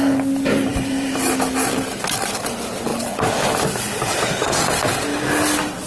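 Pencil scratching and rubbing on paper in short drawing strokes, with a few sharp clicks.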